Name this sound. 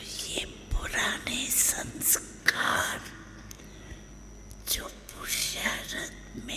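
woman speaking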